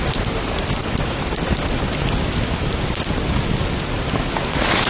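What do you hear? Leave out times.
Small wood campfire of burning sticks over coals crackling faintly.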